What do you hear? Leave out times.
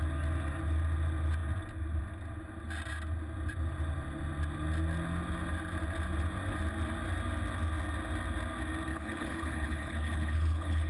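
Vehicle engine revving up and down as it is driven through deep snow, under heavy wind rumble on the camera's microphone.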